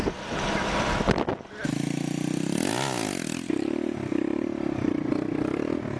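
Motorcycle engine running, revved up and back down once about two and a half seconds in. Before it, for about two seconds, voices and vehicle noise.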